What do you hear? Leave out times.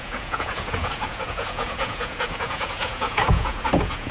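Dog panting.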